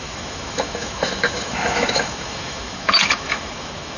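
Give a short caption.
A handful of sharp, scattered metallic clicks and clinks.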